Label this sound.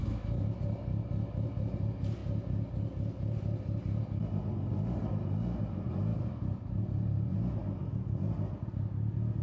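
car engine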